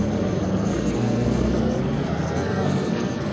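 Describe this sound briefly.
Road traffic.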